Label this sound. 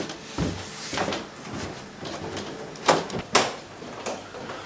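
footsteps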